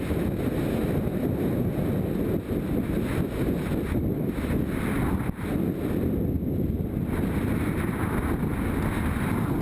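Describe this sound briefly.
Motorcycle riding at road speed, heard from a bike-mounted camera: heavy wind buffeting on the microphone over the steady running of the engine and tyres, easing briefly a few times.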